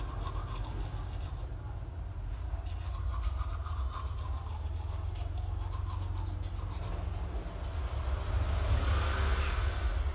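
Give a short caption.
Soft-bristled bamboo-charcoal manual toothbrush scrubbing back and forth against the teeth, continuous and uneven, over a steady low rumble.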